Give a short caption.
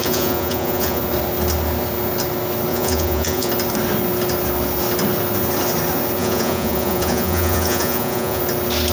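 Steady hum of an automatic roll-fed bottle-labelling machine.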